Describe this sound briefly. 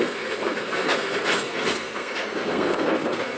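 San Francisco cable car running along its tracks: a steady rattling clatter of steel wheels on the rails, with many small clacks.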